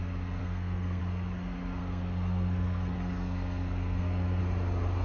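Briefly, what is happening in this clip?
Diesel locomotive engine running steadily.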